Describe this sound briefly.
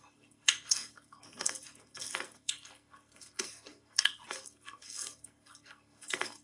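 Close-up eating sounds of a person eating rice and curry by hand.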